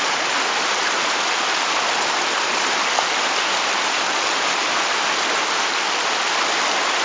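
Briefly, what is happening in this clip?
Small creek rushing over rocks in a white-water riffle: a steady wash of running water.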